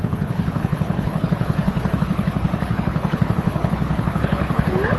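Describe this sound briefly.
Vintage fire engine's engine running at low speed as the truck rolls slowly in, a steady rapid low exhaust throb that grows louder as it nears.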